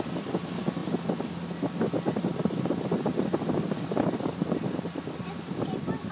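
Small motorboat running at speed: a steady engine hum under heavy wind buffeting on the microphone and the rush of the wake.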